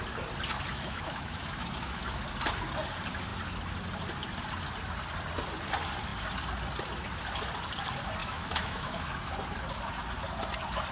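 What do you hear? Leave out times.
Water trickling and gurgling through a clogged culvert inlet, with scattered splashes and clicks as gloved hands dig sticks and muck out of the water.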